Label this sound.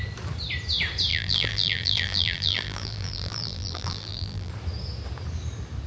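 bird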